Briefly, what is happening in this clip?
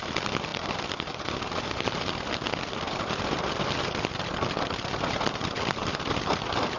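Category 1 firework ground fountains burning.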